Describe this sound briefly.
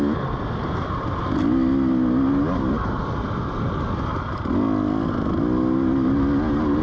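KTM 300 two-stroke enduro dirt bike engine running hard under way. It revs up and drops back again and again as the throttle is opened and closed.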